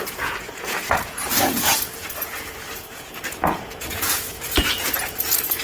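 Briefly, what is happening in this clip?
Dogs playing with a tetherball: a few sharp thuds as they hit the ball.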